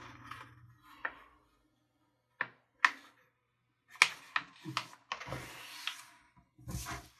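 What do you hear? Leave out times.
A sheet of letter-size paper being folded in half by hand: rustling and sliding of the paper as it is brought over and the crease is smoothed down, in several spells separated by short quiet gaps and a few sharp taps.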